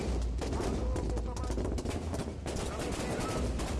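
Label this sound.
fireworks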